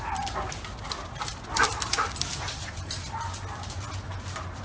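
Dogs at play: a few short whines, the loudest a little under two seconds in, over many small scuffs and clicks.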